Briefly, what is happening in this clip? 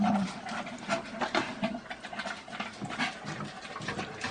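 A dog licking out a large stainless steel stock pot: a quick, irregular run of wet lapping and tongue clicks against the metal.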